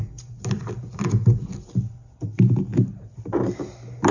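Plastic Play-Doh toy tools being handled and set down on a tabletop: irregular light knocks and clicks.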